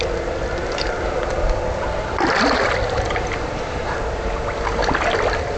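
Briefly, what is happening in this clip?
Water splashing in a shallow creek pool as it is worked with an electrofishing probe.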